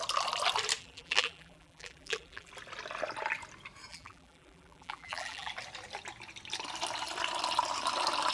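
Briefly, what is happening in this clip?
A Bloody Mary mix with ice being rolled between two metal cocktail shaker tins, poured in a stream from one tin into the other. There are two pours, with a quieter pause between them that holds a few short knocks.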